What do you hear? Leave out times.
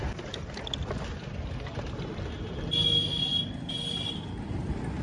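Steady low rumble of a ride along a busy town street, road and traffic noise.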